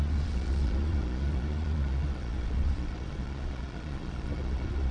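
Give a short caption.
Steady low rumble of road and drivetrain noise heard from inside the cabin of a moving GAC M8 minivan.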